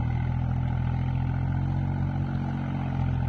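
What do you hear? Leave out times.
Swaraj 735 FE tractor's three-cylinder diesel engine running under load as the tractor pulls through deep mud on iron cage wheels.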